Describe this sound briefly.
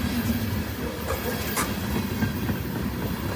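Freight cars of a long mixed train rolling past close by: steel wheels clicking over the rail joints in a steady clickety-clack over a continuous rumble.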